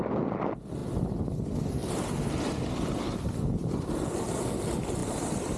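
Wind rumbling on the camera's microphone while a snowboard slides over the snow, with the hiss of the board on the snow coming up strongly about half a second in and continuing.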